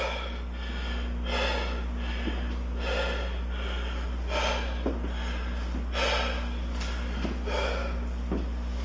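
A man's slow, deep breaths in and out, one every second or so, as he recovers from hard exercise and deliberately slows his breathing. A steady low hum lies underneath.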